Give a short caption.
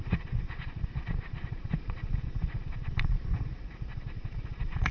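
Mountain bike riding over a bumpy dirt singletrack, heard from a helmet-mounted camera: a steady wind rumble on the microphone with irregular sharp clicks and rattles as the bike and mount jolt over the trail.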